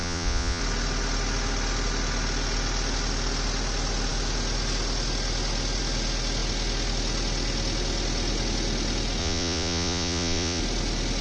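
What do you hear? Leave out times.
Engine of a truck-mounted boom lift idling with a steady deep rumble and hum that does not change.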